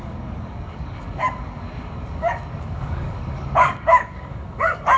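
A dog giving six short, high-pitched barks: two single ones spaced about a second apart, then two quick pairs near the end.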